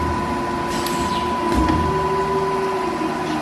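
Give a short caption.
Steady machine hum with a constant high-pitched whine, a lower tone that rises and falls, and a few light clicks.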